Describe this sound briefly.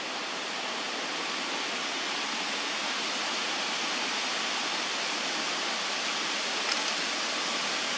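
Steady, even hiss like rushing water, with no animal calls.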